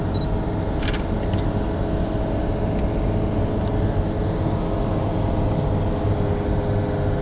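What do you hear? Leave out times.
Car interior: engine hum and low road rumble of a car driving slowly, steady throughout.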